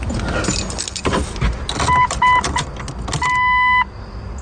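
Keys jangling at the ignition of a 1999 Jeep Cherokee. The dashboard warning chime then sounds as the key is turned on: three short beeps, then two longer tones of the same pitch.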